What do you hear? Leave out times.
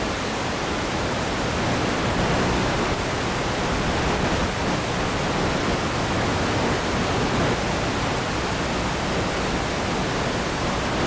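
Loud, steady hiss on the audio of the EasyStar 2's onboard FPV camera in flight.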